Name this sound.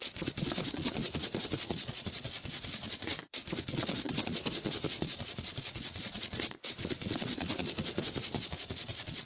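scribbling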